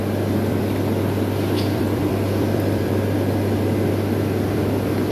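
Steady low hum with a faint hiss from equipment running in an aquarium room, unchanging throughout.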